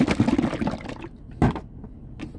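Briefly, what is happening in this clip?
A bottle of salad dressing shaken vigorously.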